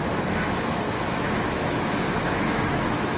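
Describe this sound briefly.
Steady hum of city traffic.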